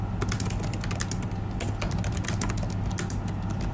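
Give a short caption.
Typing on a computer keyboard: irregular runs of key clicks with short pauses.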